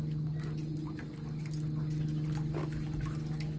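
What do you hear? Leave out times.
Small waves lapping and slapping against a kayak's hull, with scattered drips and little splashes.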